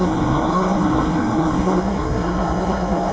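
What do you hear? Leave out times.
Škoda 28 Tr Solaris trolleybus running at a steady speed, heard inside the passenger saloon: a steady electric-drive hum with faint steady whine lines over road and running noise.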